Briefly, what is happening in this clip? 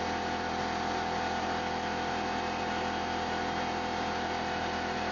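CNC 3020 router's 800 W spindle, at about 20,000 rpm, driving a .093" four-flute end mill that faces off 6061 aluminium round stock: a steady high whine over the continuous noise of the cut.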